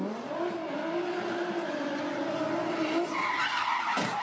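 A car's engine revving up and held at high revs while its tyres squeal in a sideways drift, the squeal growing louder and higher about three seconds in. A sharp bang near the end.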